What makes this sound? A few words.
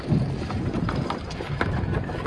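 vehicle engine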